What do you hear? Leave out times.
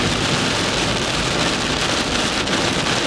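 Heavy downpour pelting a car's roof and windshield, heard from inside the car as a loud, steady, dense rush of rain.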